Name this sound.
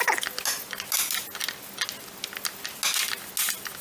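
spanner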